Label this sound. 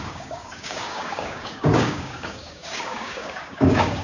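oar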